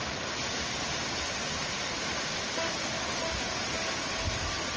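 A waterfall: a steady rush of water falling onto rocks.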